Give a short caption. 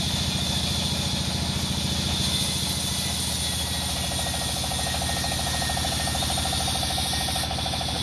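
Large belt-driven band saw running and cutting lengthwise through a red mahogany slab: a steady, loud low drone from the saw's drive with a constant hiss of the blade in the wood.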